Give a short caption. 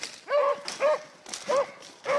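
A hound baying.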